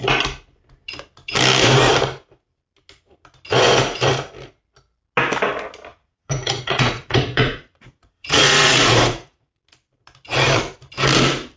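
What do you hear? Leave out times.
Skil 12V right-angle impact driver hammering in repeated stop-start bursts on torqued bolts, working them loose in a breakaway torque test.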